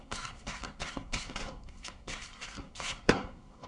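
A deck of tarot cards being shuffled by hand, in quick repeated strokes about three or four a second, with one louder stroke near the end.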